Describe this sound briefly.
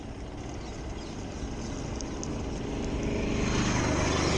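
Wind and road rumble on a bicycle-mounted camera.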